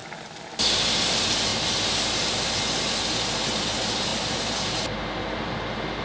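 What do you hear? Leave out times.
Steady hiss and rush of cooking on an electric stovetop under a range hood.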